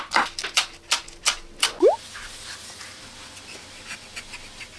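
Chef's knife chopping spring onions on a wooden cutting board: rapid sharp knocks, about five a second, for the first two seconds. After a short rising squeak it turns much quieter, with faint soft sounds of a wooden rolling pin working dough on a silicone mat.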